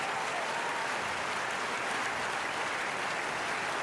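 A crowd applauding steadily, a dense even clapping.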